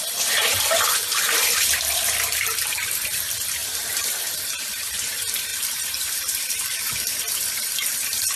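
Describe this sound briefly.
Bathroom tap running steadily into the sink while the face is rinsed after a shave.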